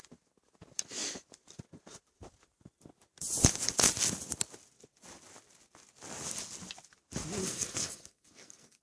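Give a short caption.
Footsteps crunching in snow.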